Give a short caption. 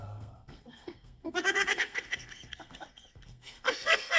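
Hearty laughter in two long bouts of quick, repeated bursts.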